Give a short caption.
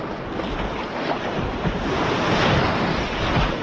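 Whitewater of a river rapid rushing steadily.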